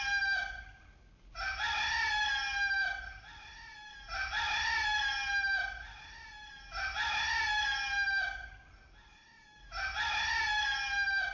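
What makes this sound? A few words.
rooster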